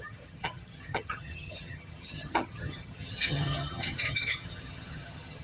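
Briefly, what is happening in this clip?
Steel socket and sliding T-bar turning a car's front axle hub nut.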